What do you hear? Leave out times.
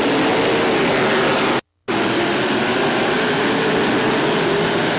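A field of open-wheel dirt modified race cars running hard around a dirt oval, a dense engine sound whose pitch wavers as the cars pass.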